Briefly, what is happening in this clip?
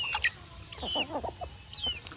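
Flock of domestic ducks and geese calling while they feed: many short, overlapping calls and occasional honks.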